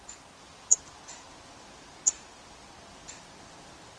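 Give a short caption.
Computer mouse clicking, faint.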